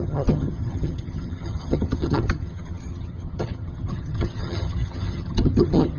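Cardboard box flaps and clear plastic wrap rustling and crinkling as a box of rubber car floor mats is opened and handled, with a cluster of louder crinkles near the end. A steady low rumble sits underneath.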